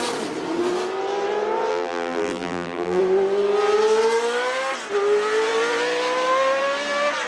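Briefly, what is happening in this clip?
Cosworth DFV 3.0-litre flat-plane V8 of a Ligier JS11/15 Formula 1 car accelerating hard through the gears, its pitch climbing and dropping back at each upshift.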